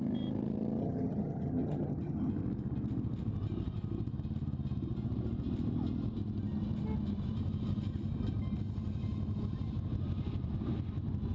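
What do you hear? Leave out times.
Kawasaki ER-6n motorcycle's parallel-twin engine running while the bike is ridden, its pitch rising and falling as it accelerates and eases off.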